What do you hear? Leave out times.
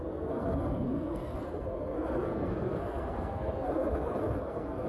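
Wind rushing on the microphone outdoors.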